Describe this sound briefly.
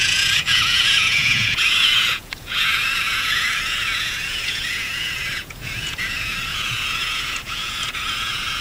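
Electric motor and gear whine of a small Losi Trail Trekker RC rock crawler, cutting in and out in short bursts as the throttle is worked over loose dirt.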